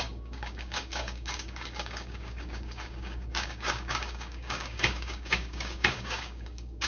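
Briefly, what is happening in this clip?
Pizza cutter wheel rolling through a baked pie-crust pizza with crisp pepperoni.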